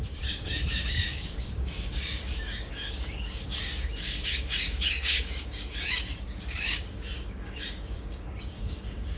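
Sun parakeets (sun conures) squawking: repeated short, harsh, shrill calls, with a loud run of screeches around the middle.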